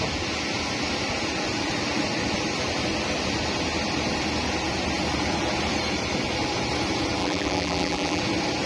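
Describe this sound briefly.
Large sawmill band saw running steadily as it cuts lengthwise through a teak log fed on a carriage. It makes a loud, even, high-pitched noise over a low motor hum.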